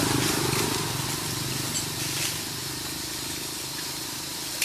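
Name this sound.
vehicle engine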